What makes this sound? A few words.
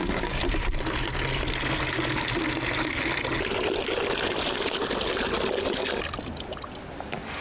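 pouring water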